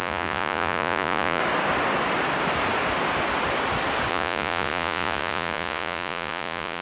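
Ocean surf breaking along the shore, a steady rush that swells a little in the first couple of seconds and eases off, with wind rumbling on the microphone.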